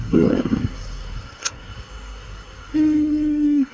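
A person's wordless voice sounds: a short murmur about half a second in, then a steady held hum for about a second near the end that dips at its close. A single sharp click comes between them.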